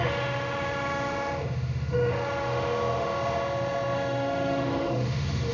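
Diesel train horn sounding three long, steady blasts, each a chord of several notes, the third starting near the end, over the continuous low rumble of the running train.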